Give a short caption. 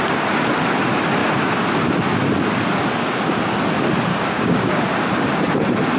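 Lake surf breaking and washing steadily on the shore, with wind buffeting the microphone in irregular gusts.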